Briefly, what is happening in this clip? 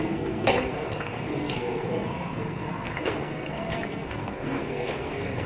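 Close-miked chewing and mouth sounds of someone eating rice and vegetable curry, with soft squishing as fingers mix rice on a steel plate. A few sharp clicks come through.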